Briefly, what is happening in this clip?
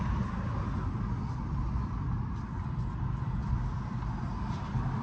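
Steady low rumble of road and engine noise inside a moving car's cabin at highway speed.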